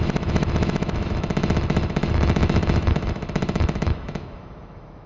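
Firework crackling: a rapid, dense run of sharp pops like automatic gunfire that stops about four seconds in, then a fading rumble.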